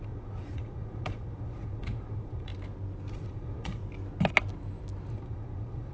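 Computer keyboard keystrokes: a few scattered key presses, with a louder pair of clicks about four seconds in, over a low steady hum.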